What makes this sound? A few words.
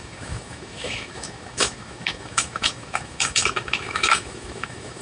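tapping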